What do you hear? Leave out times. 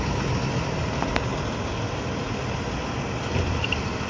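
Diesel engine of a Labrie Expert 2000 garbage truck on an International chassis running steadily as it works along the street.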